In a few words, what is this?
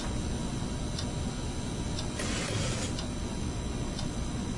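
clock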